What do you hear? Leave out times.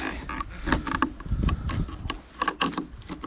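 Irregular clicks, taps and rustles of gloved hands handling a gutter hanger and a taut string line against the fascia board, some in quick clusters, with a low steady rumble underneath.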